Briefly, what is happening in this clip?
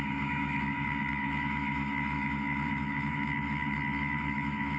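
A tricopter's three electric motors and propellers running in steady flight, heard from the camera mounted on the aircraft. It is a constant motor whine with a low buzz beneath it, and the pitch barely changes.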